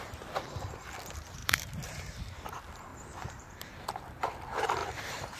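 Footsteps on dry leaf litter and dirt, with knocks from handling the camera: irregular light taps and crunches, growing louder near the end.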